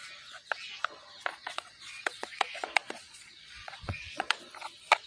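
A bristle paintbrush dabbing and scrubbing wood finish into the crevices of a carved wooden sculpture: irregular small taps and clicks, with one dull thump about three and a half seconds in.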